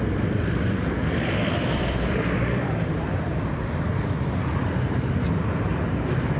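Street traffic: a steady low rumble of vehicles on the road, with one passing more loudly about one and a half seconds in.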